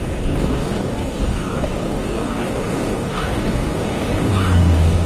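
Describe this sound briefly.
Sea ambience.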